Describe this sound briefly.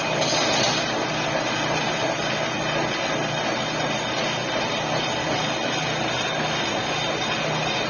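Metal lathe running steadily with a low mechanical hum as its carriage feeds along the reground bed.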